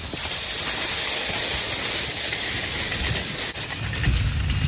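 Shopping cart rolling across a parking lot: a steady rattling hiss from its wheels on the pavement. About three and a half seconds in it gives way to a lower rumble with a faint steady hum.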